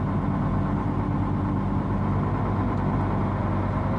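Delivery truck's diesel engine running at low speed while creeping along, a steady low drone heard from inside the cab.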